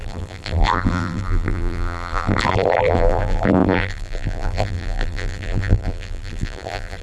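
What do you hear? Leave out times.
Seawater gurgling and sloshing close to the microphone over a steady low rumble, broken by irregular knocks and clicks and a few splashy bursts.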